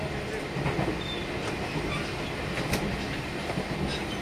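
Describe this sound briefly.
Taiwan Railways Fu-Hsing class passenger carriage running along the line, heard from inside: a steady rumble of wheels on rail, broken by a few sharp clicks.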